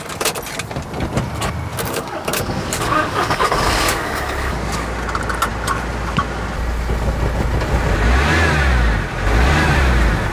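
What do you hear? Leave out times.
Keys and a seatbelt buckle clicking.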